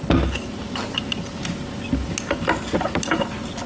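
A single thump about a third of a second in, then a scatter of light clicks and taps: small hard objects such as a mineral sample and testing tools being handled in a tray.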